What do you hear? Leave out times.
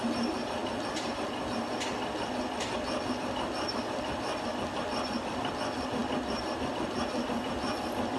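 Metal lathe running with a spinning thread tap hobbing teeth into a worm-wheel blank: a steady mechanical grinding with a thin high whine.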